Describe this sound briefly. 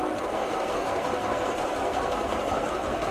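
Huafeng FHSM-618 household sewing machine running steadily as it sews a zigzag stitch through fabric.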